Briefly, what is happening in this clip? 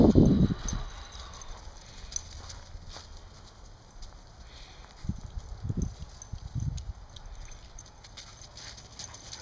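Belgian Sheepdogs at rough play, making scattered low scuffling and grumbling sounds as they chase and wrestle.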